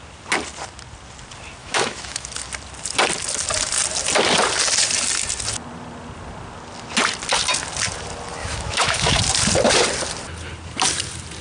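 Hand-forged steel kukri chopping: about a dozen sharp strikes spread through the stretch, with a rustle lasting a second or two around some of them, as the blade cuts into evergreen branches and a plastic jug.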